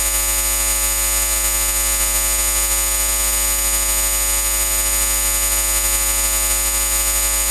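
Steady electrical hum and buzz with hiss, made of many fixed tones that do not change in pitch or level.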